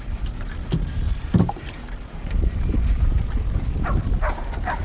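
Wind rumbling on the microphone while a small skiff is paddled, the paddle splashing and sloshing in the water. There is a single knock about one and a half seconds in.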